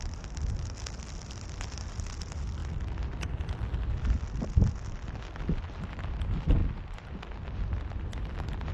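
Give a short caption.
Heavy rain falling, with many drops tapping close by on the umbrella and gusts of wind buffeting the microphone.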